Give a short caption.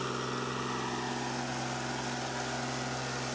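A Fiat 540 Special tractor's four-cylinder diesel engine runs steadily under load while pulling a mounted plough through the soil.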